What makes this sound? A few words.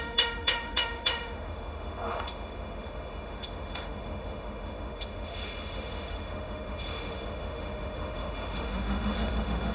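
crossing bell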